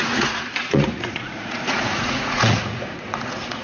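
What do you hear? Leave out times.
Youth ice hockey play right at the rink boards.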